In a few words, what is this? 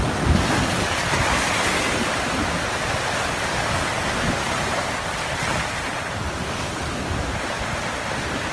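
ocean waves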